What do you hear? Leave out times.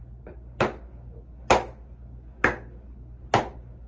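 A person keeping a slow, steady beat with their hands.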